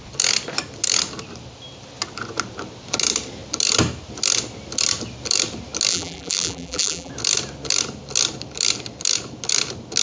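Hand socket ratchet clicking as it is swung back and forth to run in bolts: a few scattered clicks at first, then a steady run of about two clicks a second.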